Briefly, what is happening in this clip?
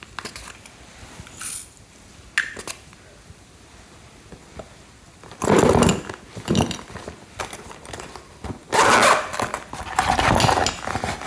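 Small plastic cosmetic cases and a lipstick tube being handled: taps, clicks and rustling in short separate bursts with quiet pauses between.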